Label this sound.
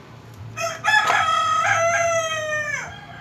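rooster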